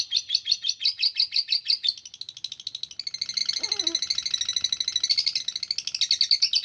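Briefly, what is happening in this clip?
Lovebird 'ngekek'.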